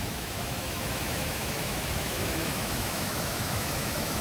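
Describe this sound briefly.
Waterfall rushing steadily: an even, continuous hiss of falling water with a deep rumble beneath it.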